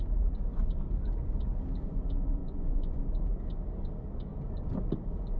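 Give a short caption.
Car driving slowly on city streets, heard from inside the cabin: a steady low engine and road rumble.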